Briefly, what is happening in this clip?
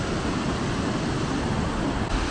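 Muradiye Waterfall running in spate with snowmelt: a steady rush of falling water.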